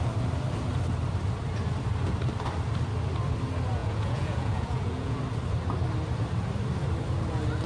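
Busy street ambience: a steady low rumble of traffic with scattered, indistinct voices of passers-by.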